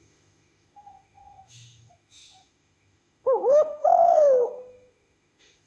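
Spotted dove cooing. A few soft low notes come first, then a loud two-part coo about halfway through that rises and falls in pitch.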